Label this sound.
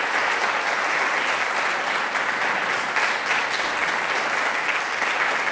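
applause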